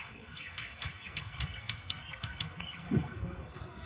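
A faint run of short, sharp ticks, about three or four a second for two and a half seconds, followed near the end by a brief thin high whistle.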